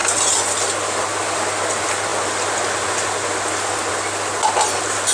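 Steady background hiss with a few short clicks and taps, the sound of fingers mixing rice on a steel plate.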